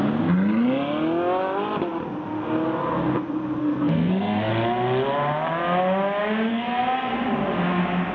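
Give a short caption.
Ferrari engines accelerating hard in several short spliced clips. The engine note climbs steeply, falls back at each upshift and climbs again, ending on a steady high-revving note.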